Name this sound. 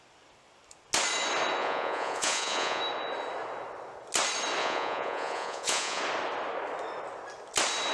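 revolver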